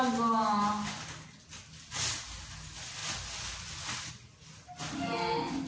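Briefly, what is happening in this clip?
A plastic carrier bag rustles and crinkles while herbs are handled from it. Two drawn-out voice sounds come through.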